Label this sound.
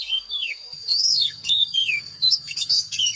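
magpie-robin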